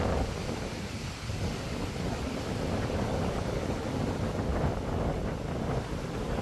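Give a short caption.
Wind buffeting the microphone, with the wash of the sea underneath.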